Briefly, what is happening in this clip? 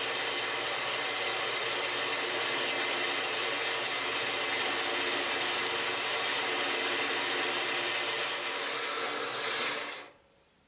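Portable metal-cutting bandsaw: a few knocks over the motor's low hum.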